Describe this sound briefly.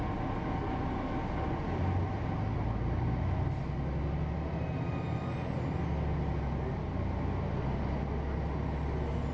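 City bus's diesel engine and drivetrain droning while the bus drives, heard from inside the passenger cabin with road rumble.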